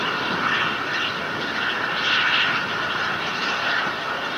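Steady, distant rushing noise of an H-IIA 202 rocket climbing under its first-stage engine and two solid rocket boosters, swelling slightly about halfway through.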